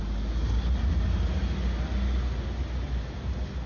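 Low, steady outdoor rumble with a faint hiss above it and no distinct event.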